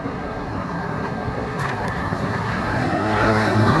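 Road traffic: the steady hum of passing vehicles, with one vehicle's engine growing louder over the second half as it comes closer.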